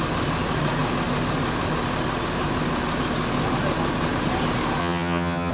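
Intercity bus engine idling steadily, a low even hum.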